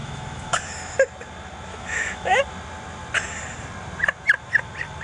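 Dog whimpering in short rising whines, with several in quick succession about four seconds in, and a few sharp clicks. The dog is choking on a bone stuck in its mouth.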